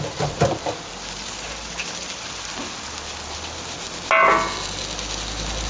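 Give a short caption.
Burgers, buns and onions sizzling steadily on a Simogas gas plancha's ground-steel griddle.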